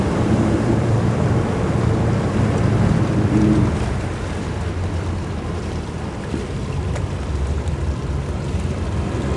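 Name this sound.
outboard motor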